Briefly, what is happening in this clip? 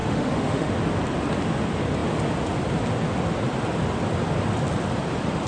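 Steady rush of river water.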